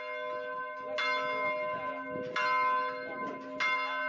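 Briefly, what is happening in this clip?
A single church bell tolling at an even, slow pace, about fifteen strikes with its deep hum ringing on between them.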